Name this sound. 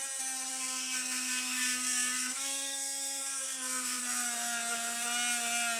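oscillating multi-tool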